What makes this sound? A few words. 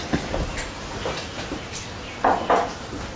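spatula stirring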